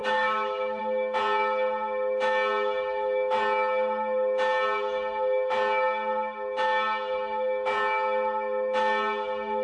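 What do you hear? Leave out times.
Large bronze church bell ringing.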